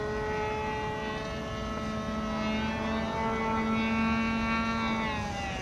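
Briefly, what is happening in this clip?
Radio-controlled Zlin Z-50 model plane flying, its motor and propeller giving a steady pitched drone.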